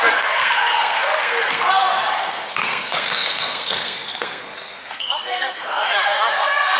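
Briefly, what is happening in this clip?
A basketball dribbling and bouncing on a hardwood gym floor during play, with players' and spectators' voices and shouts echoing around the gymnasium.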